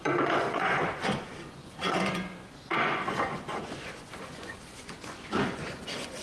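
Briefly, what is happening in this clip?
Hammer blows on the steel front suspension.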